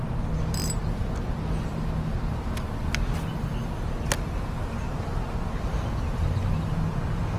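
Steady road traffic noise: a low engine hum over a continuous rushing haze, with a couple of sharp clicks in the middle.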